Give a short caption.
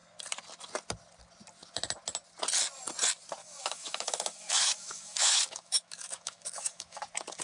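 Hand masonry work on natural stone: irregular scraping and sharp clicks and taps of steel tools against stone and mortar, in uneven clusters.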